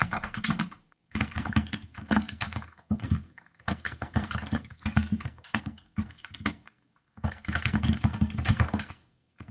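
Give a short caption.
Typing on a Realforce R2 keyboard with stock 45 g Topre switches.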